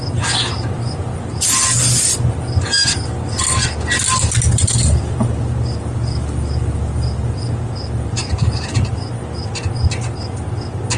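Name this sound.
spray can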